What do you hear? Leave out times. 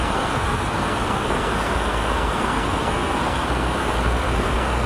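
Steady road traffic noise, a continuous hiss of passing vehicles over a low engine rumble that shifts in level.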